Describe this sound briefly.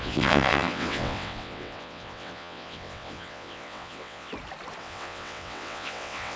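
A kayak on a flowing creek: paddle splashes and running water, with occasional sharp knocks.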